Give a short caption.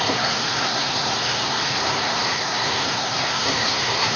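Grated tomato and garlic sauce sizzling gently in a non-stick frying pan on medium heat, stirred and scraped with a wooden spatula.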